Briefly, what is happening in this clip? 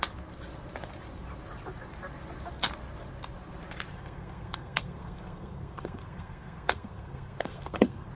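Irregular sharp snaps and clicks of ripe pineapple pieces being broken apart by hand and dropped onto a pile, over a steady low hum.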